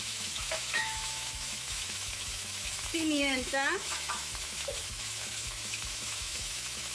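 Strips of beef sizzling steadily in hot oil in a wok, left unstirred to sear and brown.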